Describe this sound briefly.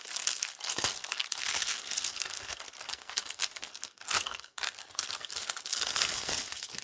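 Plastic packaging crinkling and rustling as it is handled, with a few sharper crackles.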